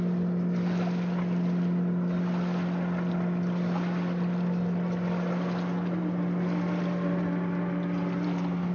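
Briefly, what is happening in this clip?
Stand-up jet ski engine running at a steady high note while it carves turns.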